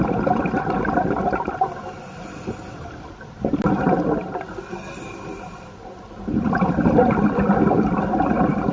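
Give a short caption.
Scuba diver breathing through a regulator underwater.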